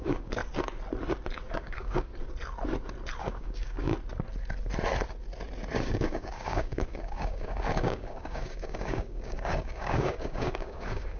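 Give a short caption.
Powdery freezer-frost ice being bitten and chewed: a continuous run of dense, crisp crunches.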